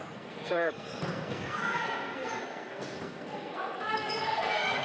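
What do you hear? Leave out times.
Volleyball gym ambience.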